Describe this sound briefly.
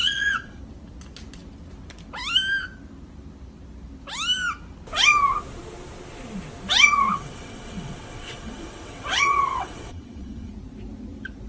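Kittens mewing: a long run of short, high, arching meows from several different kittens in turn.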